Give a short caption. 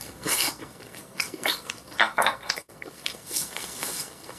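Close-miked biting and chewing of fried dumplings: many short, quick mouth clicks and smacks, broken by two brief pauses.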